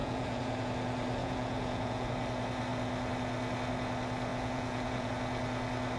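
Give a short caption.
Paramotor engine and propeller running at a steady throttle in flight, a constant drone that holds the same pitch throughout.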